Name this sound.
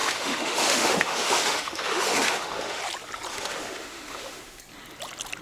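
wading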